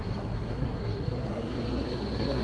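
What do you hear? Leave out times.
Airbus A320 airliner's jet engines at takeoff thrust, a steady noise with a low hum heard at a distance.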